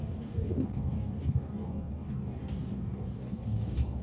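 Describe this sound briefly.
Hino Blue Ribbon city bus (QDG-KV290N1) under way, heard from inside: a steady low engine and road rumble.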